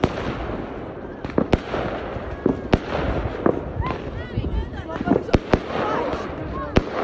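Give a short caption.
Aerial fireworks going off: dozens of sharp bangs at irregular intervals.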